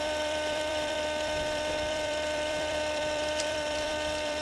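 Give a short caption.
Vacuum cleaner motor running with a steady whine, used to pull a draught through the charcoal fire of a model steam boat's boiler. A few light clicks sound over it.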